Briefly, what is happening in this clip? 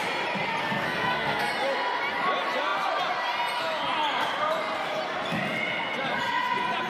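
Gym game sounds: a basketball bouncing on the hardwood court among the continual shouts and chatter of players and spectators in a large echoing hall.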